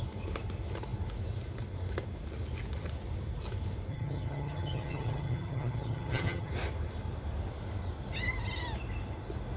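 Kittens play-fighting: soft scuffling and rustling against shoes and the floor, with a louder scuffle about six seconds in, and one short meow near the end.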